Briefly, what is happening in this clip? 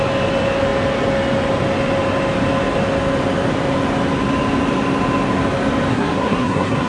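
Jet turbine noise from a Japan Airlines Boeing 737-800 parked at the gate: a steady rushing hiss with a whine, slowly getting quieter.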